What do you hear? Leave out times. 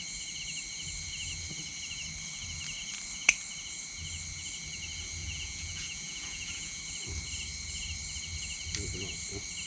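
Steady outdoor insect chorus: several layers of high trilling, some pulsing rapidly, with a low rumble underneath.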